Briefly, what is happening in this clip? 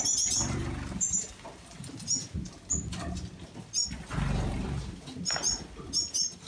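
A flock of Gouldian finches and their juveniles chirping, with short high calls, singly and in quick clusters, throughout, and a few soft rustles and bumps in between.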